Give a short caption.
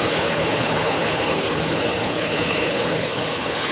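Airbus A340-300's four CFM56 jet engines running at taxi power.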